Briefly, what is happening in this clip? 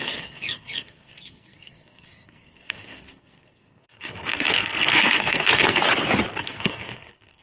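Cauliflower plant being handled and cut by hand: its big leaves rustle and crackle and the stem crunches under a small knife.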